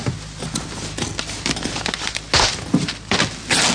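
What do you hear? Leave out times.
Gloved hands pulling LP records and papers off a shelf: paper and cardboard sleeves rustling, crumpling and tearing, with frequent sharp knocks and thuds.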